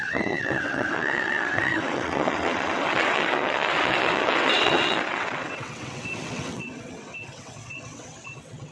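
A road vehicle passing close by, its noise swelling for a few seconds and then fading. Before it comes a wavering high squeal, and after it a short high beep repeats about twice a second.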